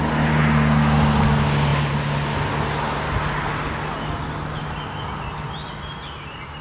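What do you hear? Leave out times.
A road vehicle driving past.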